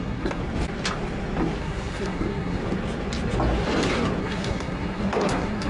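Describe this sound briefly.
Steady low vehicle rumble with a few sharp knocks and rattles.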